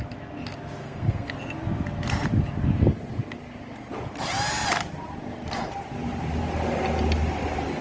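Older Makita 24V cordless hammer drill with a brushed motor, run off a 12V battery, whirring in short trigger pulls and one longer run in the second half, with clicks of handling in between.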